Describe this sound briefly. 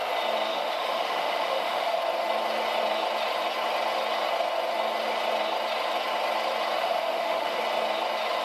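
RC model Volvo L250G wheel loader running: a steady mechanical whir with a rattle, its pitch rising and falling a few times as the machine drives and works its lift arm.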